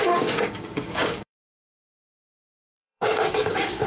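Chef's knife chopping iceberg lettuce on a wooden cutting board: crisp leaf crunches and knocks of the blade on the board. The sound drops out completely for under two seconds in the middle. Knife strokes on the board resume near the end.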